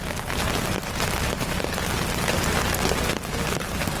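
Steady rain falling, with frequent sharp taps of drops striking the open umbrellas close by.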